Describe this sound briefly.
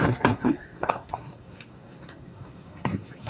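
Knife and fingers cutting and tearing the crisp fried skin of a whole guinea pig on a plate.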